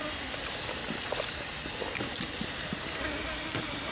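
A knife chopping raw chicken on a wooden cutting board: a few sharp, irregularly spaced knocks over a steady background hiss.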